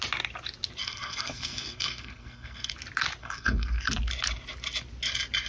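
Cat chewing dry kibble from a dish: a run of small crunches and clicks, with one sharper click about two and a half seconds in and a brief low rumble just after it.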